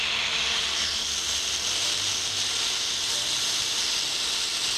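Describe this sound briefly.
Small personal blender running steadily at full speed, crushing ice and orange into juice, with a steady motor hum under the whirr.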